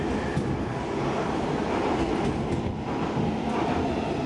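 Stockholm Metro C14 subway car running at speed, heard from inside the car: a steady rumble of wheels on rails, with a few scattered clicks.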